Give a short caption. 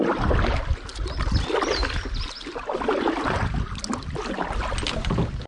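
Double-bladed kayak paddle strokes: the blades dip and pull through the water in irregular splashes and drips.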